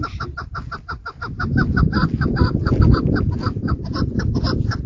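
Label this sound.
chukar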